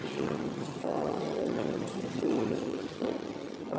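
A few uneven footsteps knocking on a wooden parquet floor, four sharp steps with a short echo after each.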